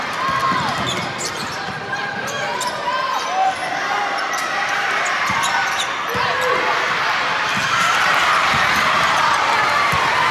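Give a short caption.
Basketball bouncing on a hardwood gym floor amid a game, with sneaker squeaks and spectator voices.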